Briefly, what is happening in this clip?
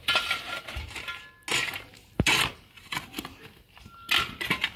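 Repeated scraping, knocking and clinking of metal against hard surfaces, some strikes ringing briefly.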